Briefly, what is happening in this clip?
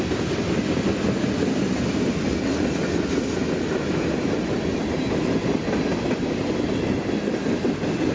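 Freight train cars rolling past at close range.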